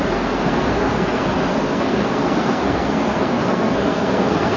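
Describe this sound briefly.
River water rushing steadily over rocks and small rapids, an even, unbroken rush. The river is running high after a day of rain.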